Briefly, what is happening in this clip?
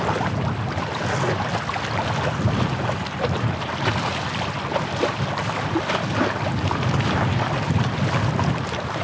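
Wind buffeting the microphone over small waves washing against the shore, a steady rumbling hiss that swells and eases unevenly.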